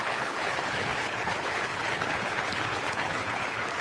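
An audience applauding steadily, many hands clapping at the close of a talk.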